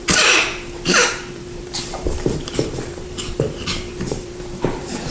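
A Pomeranian and a Chihuahua puppy play-fighting, making dog play noises: two louder bursts in the first second and a half, then short softer sounds every half second or so. A faint steady hum sits underneath.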